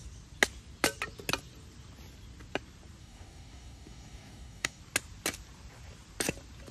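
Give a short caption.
Hatchet chopping and splitting kindling on a wooden chopping block: sharp, irregular chops, each a crisp wooden crack.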